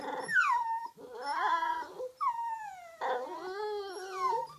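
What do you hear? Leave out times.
Toy Poodle vocalizing in a string of about eight drawn-out whines that bend up and down in pitch, the last one the loudest. It is an insistent demand to play fetch.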